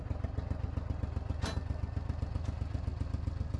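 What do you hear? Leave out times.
Duck boat's motor running steadily at low speed.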